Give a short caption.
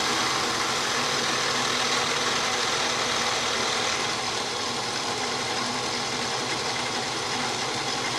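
Homemade lathe driven by an industrial electric drill, running steadily with an even motor hum while a hand-held tool scrapes a spinning white plastic bobbin.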